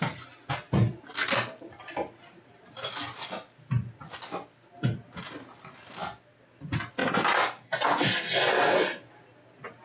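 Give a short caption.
Cardboard trading-card hobby box being opened and its foil packs handled: a string of short taps, scrapes and crinkles.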